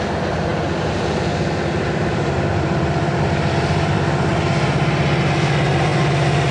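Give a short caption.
Montana Rail Link SD70ACe diesel-electric locomotives running under power with a freight train, a steady low engine drone over rumble.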